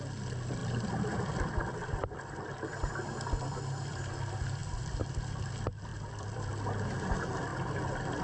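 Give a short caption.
Underwater sound of a scuba diver breathing through a regulator.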